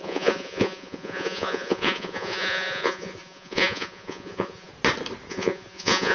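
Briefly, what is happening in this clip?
Cardboard product box and paper insert being opened and handled close to the microphone: many sharp clicks and taps with short bursts of rustling and crinkling.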